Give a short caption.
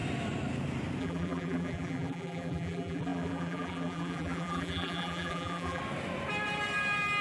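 Street traffic with motorbikes running past.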